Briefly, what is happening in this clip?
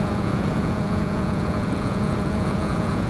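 XK X380 quadcopter's brushless motors and propellers whining steadily, recorded on board.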